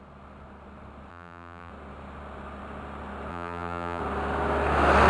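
Ursus 1014 tractor's diesel engine running steadily as the tractor drives toward the microphone. The sound grows louder throughout and is loudest near the end, as the tractor reaches the microphone.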